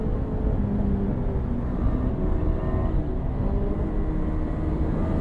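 KTM 390 Duke single-cylinder motorcycle engine running at road speed, its pitch stepping up and down with throttle and gear changes, under heavy wind rumble on the microphone.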